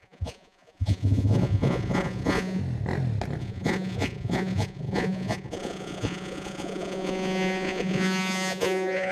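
KTM dirt bike engine starting about half a second in and accelerating hard, its revs climbing and dropping again and again as it works through the gears, with a hiss of wind on the microphone near the end.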